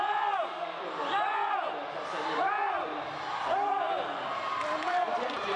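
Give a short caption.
Spectators shouting and cheering on swimmers during a race, with many voices calling out in repeated rising-and-falling shouts over steady crowd noise.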